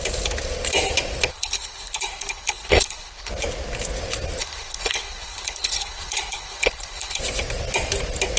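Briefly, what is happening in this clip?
Socket ratchet clicking in short, irregular runs of ticks as a glow plug is run down into the cylinder head.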